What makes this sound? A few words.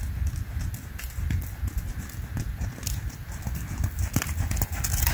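horse hooves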